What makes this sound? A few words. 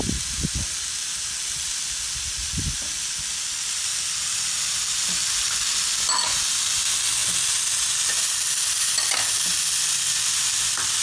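frying pan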